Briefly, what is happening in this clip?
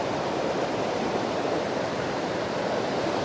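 Steady rush of a small river's fast current running over a shallow, broken riffle.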